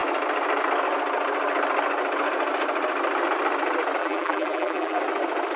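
Diesel tractor engines idling steadily at close range, a fast, even beat.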